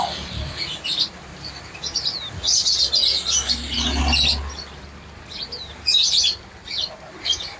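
A cage of pleci dakun white-eyes chirping, in short, busy bursts of high twittering with brief lulls between them. A single falling whistle sounds right at the start.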